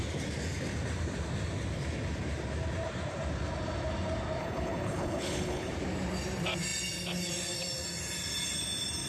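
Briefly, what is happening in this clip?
Freight train cars rolling past close by: a steady, loud rumble and clatter of steel wheels on the rails.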